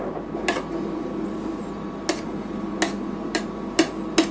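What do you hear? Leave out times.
Metal spatulas scraping and sharply tapping on the stainless steel freezing plate of a rolled-ice-cream machine as the ice cream base is spread and chopped, the taps coming in clusters, over the steady hum of the machine running.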